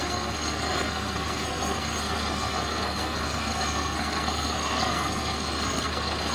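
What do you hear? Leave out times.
Truck-mounted borewell drilling rig running steadily while drilling: a loud, unchanging drone of the rig's engine and air compressor, with the rushing noise of air blowing rock cuttings out of the bore.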